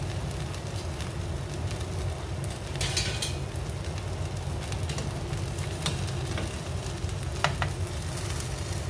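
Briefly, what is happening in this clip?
Tortilla wraps sizzling lightly in a non-stick frying pan over a steady low hum, with scattered sharp taps and scrapes as a spatula turns and presses them against the pan.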